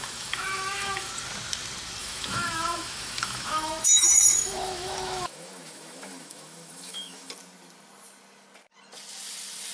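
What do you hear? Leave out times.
Hot oil sizzling as snacks deep-fry in a pan, with a few short pitched sounds over it.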